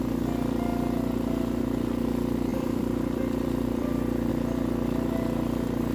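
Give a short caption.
An engine running steadily at an even speed, a continuous drone that holds one pitch.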